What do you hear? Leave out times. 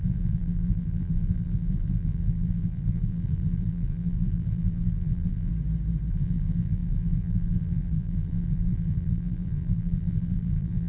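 Twin-turbocharged Jeep Grand Cherokee SRT8's V8 idling with a steady low rumble, heard from inside the cabin.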